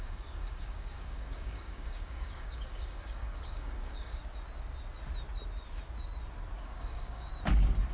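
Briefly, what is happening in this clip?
Small birds chirping in quick, high twittering notes over a low wind rumble on the microphone.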